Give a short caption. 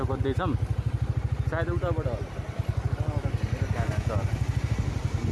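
Motorcycle engine running under way, a loud low rapid beat of firing pulses.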